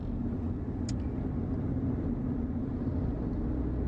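Car engine idling, a steady low rumble heard inside the cabin, with one short click about a second in.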